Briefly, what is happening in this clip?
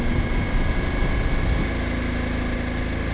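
Suzuki V-Strom 1000 V-twin engine running under way, with rushing wind.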